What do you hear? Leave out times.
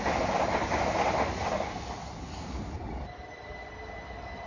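Southern Class 377 electric multiple-unit trains passing close by, their wheels running and clattering over the rails.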